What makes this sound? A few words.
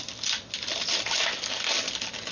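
foil wrapper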